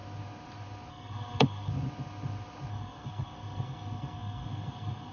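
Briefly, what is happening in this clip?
Sharp clicks from a computer mouse and keyboard, one early.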